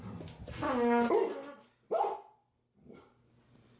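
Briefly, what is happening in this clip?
Pet dog barking at trumpet practice, which it dislikes.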